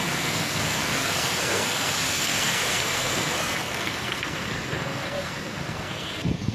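A car driving slowly through floodwater, its tyres pushing and splashing the water in a steady rushing wash that is loudest as it passes close, then falls away about six seconds in, followed by a few short knocks.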